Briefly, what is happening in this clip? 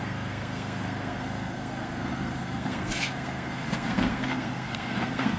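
A motor vehicle's engine running steadily at low revs.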